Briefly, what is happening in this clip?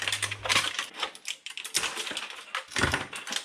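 Rapid clicking, creaking and rattling of a cracked 3D-printed plastic plane fuselage being handled and pulled apart by gloved hands.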